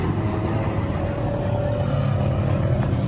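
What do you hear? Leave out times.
Several race car engines running loudly as the cars circle the track, one engine note climbing slowly as it accelerates.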